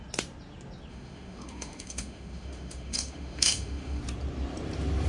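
Screwdrivers being handled and set down on a hard surface: a few scattered sharp clicks and light clinks.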